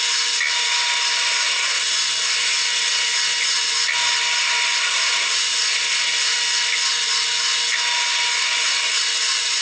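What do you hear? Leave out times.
Grizzly G0768 benchtop metal lathe running, its chuck spinning while the cutting tool faces off the back of a steel part. Steady motor and gear whine with a high hum.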